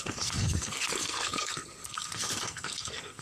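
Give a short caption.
Footsteps on a wet, muddy path through a rice paddy, with rice leaves brushing and rustling: a run of irregular soft clicks, crackles and squelches, over a faint steady high-pitched whine, with a few low thumps.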